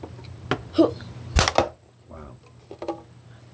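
A few light clicks and one sharp knock a little under one and a half seconds in: a small toy figure on a toy skateboard knocking against a homemade metal-box and wooden ramp.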